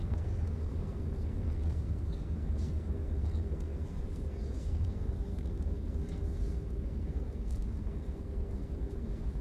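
Loud low rumble heard inside the cabin of an Airbus A321 rolling down the runway just after touchdown: the wheels on the runway and the running engines, with a steady hum that comes through more clearly partway through.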